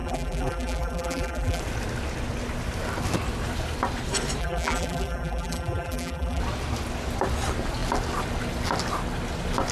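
Chef's knife chopping grilled pineapple on a wooden butcher-block board: about seven sharp knocks of the blade meeting the board, irregularly spaced, starting about two and a half seconds in.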